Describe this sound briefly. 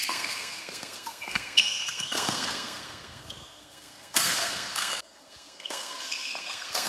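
Badminton rally in a hall.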